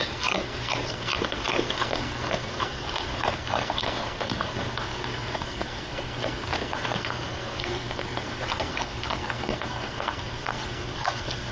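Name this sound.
dog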